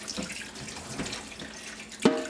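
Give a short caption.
Kitchen faucet running into a stainless steel sink as rhubarb stalks are rinsed under the stream.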